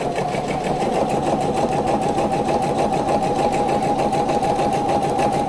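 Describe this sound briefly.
Pfaff Expression 710 computerised sewing machine starting an automatic buttonhole.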